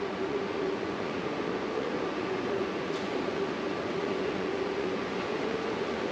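Steady mechanical hum of a metro-station escalator running, with a held low tone over an even rush of ventilation noise.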